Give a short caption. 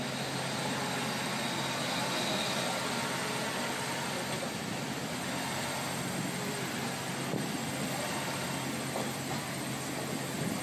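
Passenger train pulling out and running, heard from inside a car.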